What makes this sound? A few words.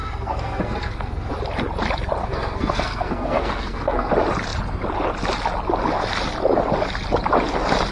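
water lapping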